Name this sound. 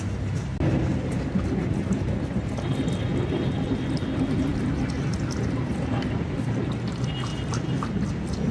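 dog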